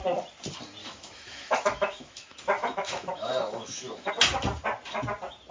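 A fighting rooster clucking in several short calls.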